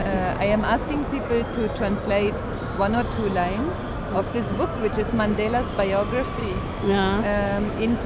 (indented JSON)
{
  "title": "Park Station, Johannesburg, South Africa - you must have a permit...!",
  "date": "2006-03-07 12:16:00",
  "description": "For these recordings, I asked people in the inner city of Johannesburg, Park Station and Alexandra Township to read sentences from Nelson Mandela’s biography ‘Long Walk to Freedom’ (the abridged edition!) but translated on the spot into their own mother-tongues.\nThese are just a few clippings from the original recordings for what became the radio piece LONG WALK abridged.\nand these clippings of previously unreleased footage from the original recordings made on a borrowed mini-disc-recorder in Park Station Johannesburg…\nLONG WALK abridged was first broadcast across the Radia-Network of independent stations in January and February 2007.",
  "latitude": "-26.20",
  "longitude": "28.04",
  "altitude": "1751",
  "timezone": "Africa/Johannesburg"
}